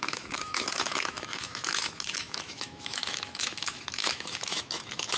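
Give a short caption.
Clear plastic bag of LEGO bricks crinkling in irregular bursts as it is handled and opened, with the small plastic bricks clicking against each other as they spill out.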